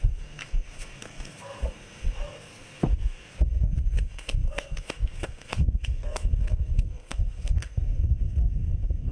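A deck of tarot cards being shuffled and handled by hand, quieter at first, then a fast run of sharp card flicks and taps from about three seconds in, with dull knocks on the cloth-covered table.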